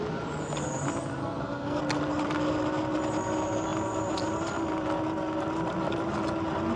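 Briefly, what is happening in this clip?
The hum and rumble of a vehicle rolling along a rough paved path, with a steady pitched whine that drifts slowly up and down. A few sharp knocks come through.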